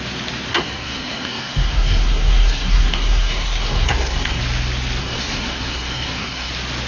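Wood campfire crackling over a steady hiss, with a few sharp pops, the loudest about half a second in. A low hum comes in about one and a half seconds in.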